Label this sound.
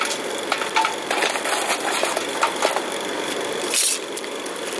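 forge fire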